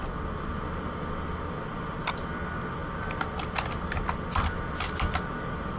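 Computer keyboard keys and mouse clicks as a number is entered into a field: a few scattered clicks, bunching up between about three and a half and five seconds in, the loudest about four and a half seconds in, over a faint steady hum.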